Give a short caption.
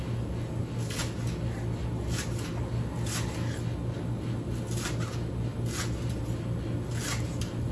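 Kitchen knife slicing a raw tuna loin on a bamboo cutting board.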